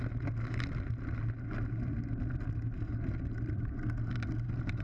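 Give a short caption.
Mountain bike riding fast down a rough dirt desert trail: a steady loud rush and low rumble of wind and riding noise on the microphone, with frequent small knocks and rattles as the bike goes over stones and ruts.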